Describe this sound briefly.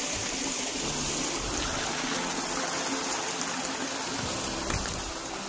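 Shallow rocky stream running steadily, with footsteps and bumps of walking over the rocks.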